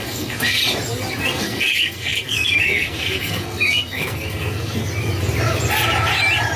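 Caged songbirds chirping with short, scattered calls, along with wing flutters from birds moving in their cages, over a steady low hum.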